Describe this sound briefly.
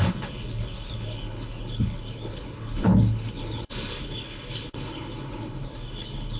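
A few dull knocks of a wooden cutting board and a prosthetic hook as a spring roll wrapper is folded.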